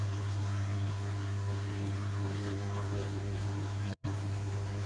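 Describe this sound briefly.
Reef aquarium equipment running: a steady low hum from the pumps, with water trickling and flowing.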